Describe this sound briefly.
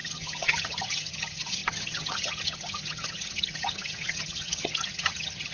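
Water from a small handmade rock waterfall trickling and splashing down a sculpted stone face into a shallow pool, a steady patter with many small irregular splashes. A faint low hum sits underneath.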